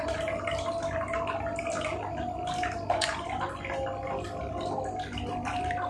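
A person chewing a mouthful of fried chicken close to the microphone, with many short crunches and wet mouth clicks and smacks.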